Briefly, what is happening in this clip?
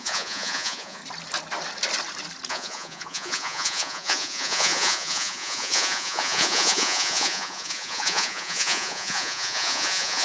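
Rottweiler splashing in a square metal tub of water, pawing and plunging its forelegs and muzzle so that the water splashes and slaps irregularly throughout.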